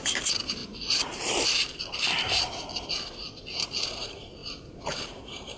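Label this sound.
rustling bag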